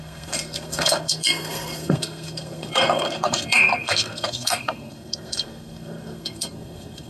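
A run of sharp metallic clinks and taps, a couple of them ringing briefly, from hands handling parts on a forklift mast's steel frame and light housing.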